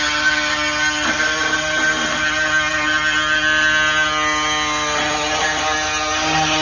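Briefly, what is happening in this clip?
Hand-held pneumatic cutting tool running steadily with a pitched whine as it cuts around the edge of a hole in a sheet-metal front fender, opening it up for a snorkel.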